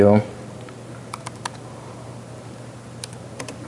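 A handful of faint keystrokes on a computer keyboard, scattered irregularly across a couple of seconds as code is typed.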